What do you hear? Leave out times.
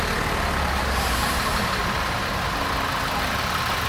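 Road traffic: car and lorry engines running in slow, queued traffic.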